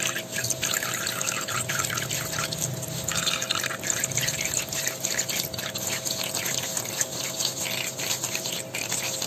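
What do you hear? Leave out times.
Water running and dripping into a small plastic tub of muddy soil in a sink, with splashing as fingers stir it: a soil sample being washed to rinse out the fine clay and silt for a sand-content test.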